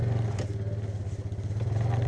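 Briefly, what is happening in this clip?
Side-by-side UTV engine running as the vehicle drives along a rough dirt trail, heard from on board.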